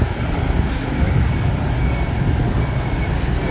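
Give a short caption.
Motorbike and car traffic passing along a city street, a steady low rumble.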